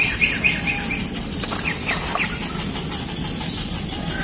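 A bird calling: a quick run of about five short notes, then three more about a second later, over a steady high-pitched drone of insects.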